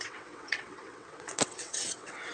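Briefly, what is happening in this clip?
Plastic Lego pieces being handled and fitted together, making faint scattered clicks and rustles.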